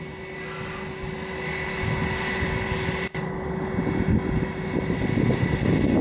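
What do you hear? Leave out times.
Jet engines of an Airbus A320-family airliner running at taxi power: a steady whine with a high tone, growing louder as the plane approaches.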